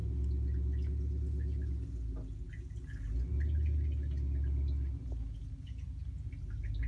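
A vehicle engine running at low speed, swelling under load about three and a half seconds in and again near the end, as it pulls a boat trailer out.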